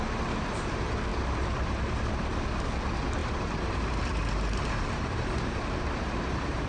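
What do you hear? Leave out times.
Marcopolo Viaggio 1050 coach bus running as it drives slowly out of a workshop hall, a steady engine rumble heavy in the low end.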